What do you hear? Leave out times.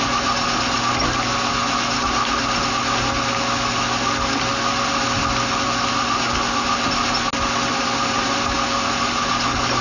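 Strauch Mad Batt'r electric drum carder running steadily at its maximum speed, an even motor hum.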